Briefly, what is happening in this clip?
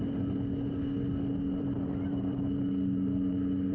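Passenger ferry's engines droning steadily, heard from on board.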